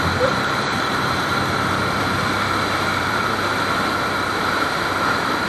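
Steady rush of whitewater in a river rapid churning around an inflatable raft.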